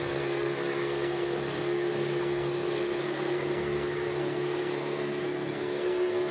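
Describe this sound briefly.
Motorboat engine running steadily at cruising speed.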